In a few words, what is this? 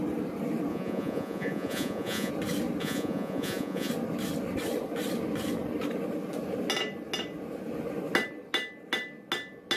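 hammer on anvil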